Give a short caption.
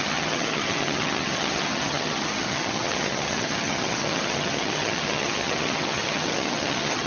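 Floodwater rushing over a river weir: a loud, steady rush of churning white water, the river in spate after heavy rain.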